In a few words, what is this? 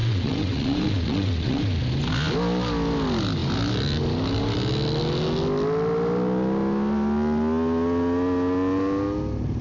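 quad engine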